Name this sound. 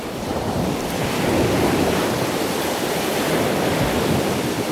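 rushing noise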